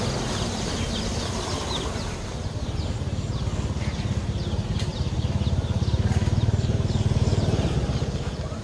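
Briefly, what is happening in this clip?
Rural outdoor ambience.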